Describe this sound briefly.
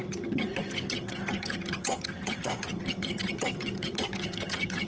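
Metal spoon whisking egg and milk in a small glass bowl, rapid irregular clinks of the spoon against the glass.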